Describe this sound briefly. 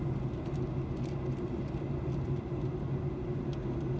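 Steady cabin noise of a Boeing 737-800 in flight, heard from inside the cabin beside its CFM56-7B engine: a constant drone of engine and airflow with a low, even hum.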